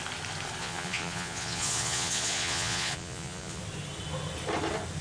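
Sago bondas deep-frying in hot oil: a steady sizzle with fine crackling. It grows louder a little past the middle and then drops off suddenly, with a few small clicks after.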